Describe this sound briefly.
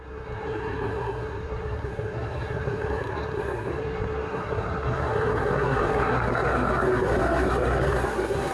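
Class 37 diesel locomotive approaching under power, its English Electric V12 engine growing steadily louder, with a thin high whine over the engine note.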